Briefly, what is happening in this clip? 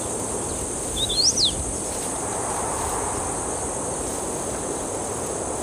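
Steady high-pitched insect drone.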